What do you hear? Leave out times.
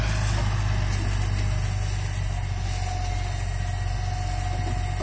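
Case Puma tractor engine and the Grimme SE 150/170-60 two-row potato harvester it drives, running steadily with a deep hum as the harvester's bunker unloads.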